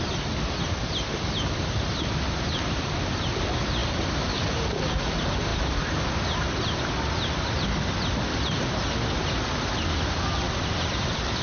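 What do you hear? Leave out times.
Rural outdoor ambience: birds chirping in many short, quick high notes over a steady background hiss, with a few brief lower calls that fit chickens clucking.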